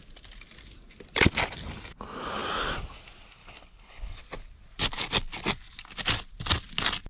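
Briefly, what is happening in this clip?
Dry, rotten wood being broken apart and handled, making irregular crunching, tearing and scraping cracks.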